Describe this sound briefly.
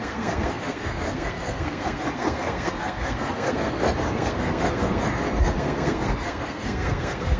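Red-handled hand saw cutting through a log, with steady back-and-forth rasping strokes of the blade through the wood.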